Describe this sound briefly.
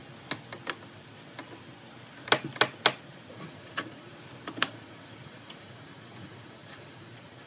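Wooden frame rails and long steel threaded rods being handled and set down on a wooden workbench: scattered knocks of wood on wood and metallic clinks, coming in small clusters, over a steady low hum.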